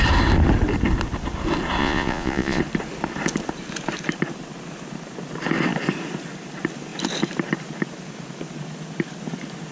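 Scattered sharp clicks and knocks of fishing gear being handled on a plastic kayak, with rustling of the landing net near the start and again about five and a half seconds in.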